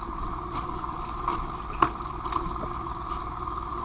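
Steady rushing noise with a low rumble at a working house fire, broken by a handful of sharp cracks; the loudest crack comes about two seconds in.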